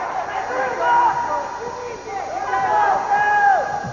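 Raised, high-pitched voices shouting from around a college wrestling mat, calling out in short phrases while the wrestlers scramble for a takedown.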